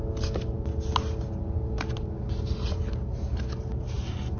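Sheets of paper stickers dropped and slid onto a desk one after another: several soft papery swishes and rustles over a steady low hum.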